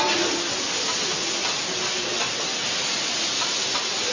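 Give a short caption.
Noodles, bean sprouts and shrimp sizzling on a hot iron griddle: a steady, even hiss of frying.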